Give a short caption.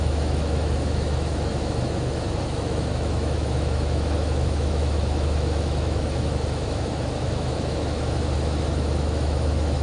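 Drilling rig's engines running with a steady low drone and an even hiss over it.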